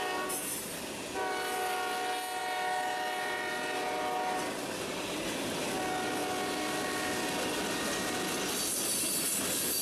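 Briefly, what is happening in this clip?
Diesel freight locomotive horn sounding the grade-crossing pattern, long, long, short, long, as the train reaches the crossing. The horn sounds again in shorter blasts as the locomotives pass.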